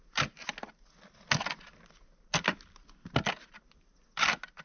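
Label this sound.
pick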